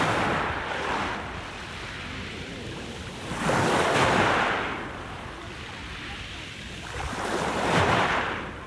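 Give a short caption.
Small sea waves washing onto a pebble beach.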